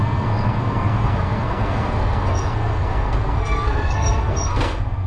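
Passenger train coach running, heard from inside: a steady low rumble of wheels on track, with a few faint brief high squeaks and one sharp click about five seconds in.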